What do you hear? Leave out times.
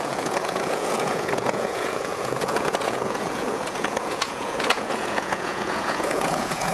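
Skateboard wheels rolling steadily over smooth pavement, with a few sharp clacks spread through, typical of the board's tail popping and landing on tricks.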